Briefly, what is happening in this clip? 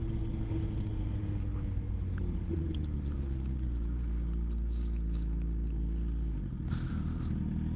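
Sport motorcycle engine heard from the rider's seat while riding in traffic.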